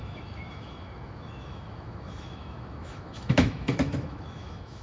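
A short clatter of three or four knocks a little after halfway, as the throttle kit's metal parts are set down on a plastic folding table. Faint bird chirps in the background.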